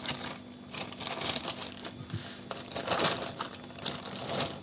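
Plastic zip-lock freezer bag crinkling and rustling in irregular bursts as chopped green onion is scooped by hand from a glass bowl into it.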